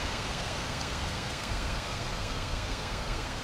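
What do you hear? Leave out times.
Steady hiss of storm weather.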